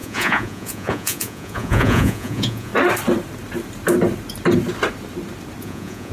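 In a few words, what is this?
kitchen handling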